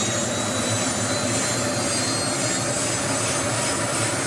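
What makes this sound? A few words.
helicopter engine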